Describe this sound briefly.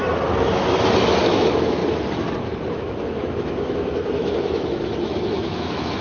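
Rocky Mountain Construction single-rail roller coaster train running along its steel track as it passes.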